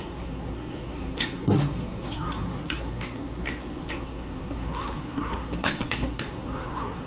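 A person chewing food close to the microphone, with scattered wet mouth clicks and smacks. The sharpest click comes just under two seconds in, and a quick run of clicks about six seconds in.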